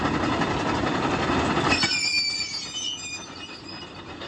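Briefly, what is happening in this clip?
Caterpillar D6M LGP crawler dozer driving.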